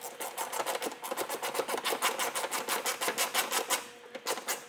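Hand ratchet with a socket clicking in rapid runs as it is swung back and forth, tightening a front bumper screw at the wheel arch. The clicking stops briefly about four seconds in, then a few more clicks follow.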